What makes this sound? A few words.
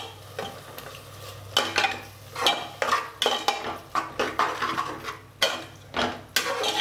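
spatula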